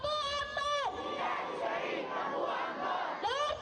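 A crowd of young voices shouting a chant in unison: a held, high call that falls off about a second in, a stretch of crowd noise, then the next shouted phrase starting near the end.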